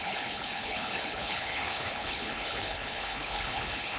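Manual chain hoist being hauled hand over hand to lift a steel member, its chain clattering through the block and the pawl clicking continuously.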